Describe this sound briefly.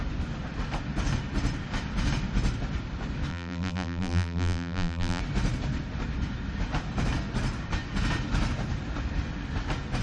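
Freight train wagons rolling past: a steady rumble of steel wheels on the rails, with repeated clickety-clack as the wheels cross rail joints.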